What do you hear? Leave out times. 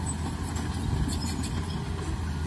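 D85 crawler bulldozer's diesel engine running at a steady working pitch as the machine moves and pushes soil.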